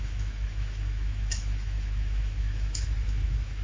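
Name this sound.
hand tool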